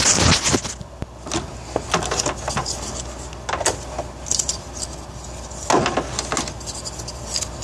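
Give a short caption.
Clicks, rattles and rustling in irregular bursts, with quieter stretches between: the battery clamps and cables of a portable jump starter being hooked up to a car battery.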